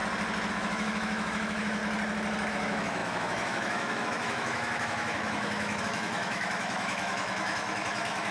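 2007 Suzuki Boulevard C90T's V-twin engine idling steadily through its aftermarket Cobra exhaust pipes, with an even run of firing pulses.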